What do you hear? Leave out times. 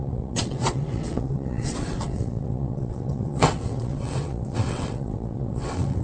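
Scattered, irregular clicks and taps on a Samsung Galaxy Book Odyssey laptop's keyboard and touchpad, about a dozen strokes, over a faint steady low hum.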